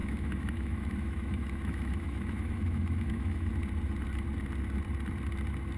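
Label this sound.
aircraft engine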